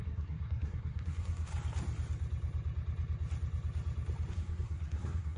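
An engine idling: a steady low thudding pulse, about eight beats a second.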